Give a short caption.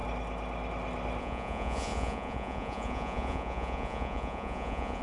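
A fishing boat's engine running steadily at a constant low hum.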